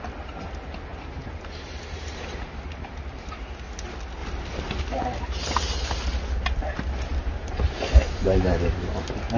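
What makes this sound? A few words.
ambience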